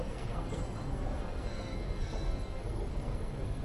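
A train's low rumble, with thin high squealing tones from its wheels for about two seconds in the middle.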